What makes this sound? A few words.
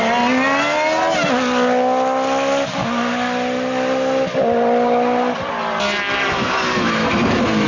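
race car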